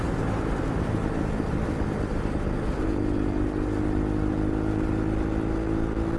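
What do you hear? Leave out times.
Bajaj Pulsar 125's single-cylinder engine pulling at highway speed.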